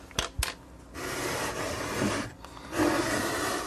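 Handling noise: two quick clicks, then two stretches of rubbing and scraping, each a second or more long, as the camera or the opened unit is moved.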